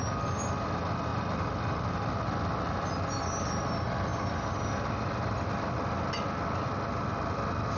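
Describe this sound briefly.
Diesel engine of a stationary locomotive idling steadily, with a faint high whine over the running.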